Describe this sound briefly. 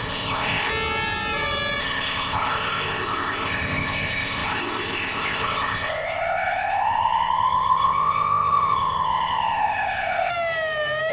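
Belgian emergency vehicle sirens sounding together.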